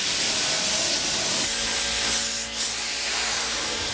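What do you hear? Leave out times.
Compressed-air spray gun hissing steadily as it sprays clear coat onto a motorcycle fairing.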